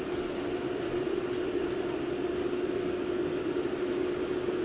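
A steady hum held at one pitch over a constant hiss of background noise.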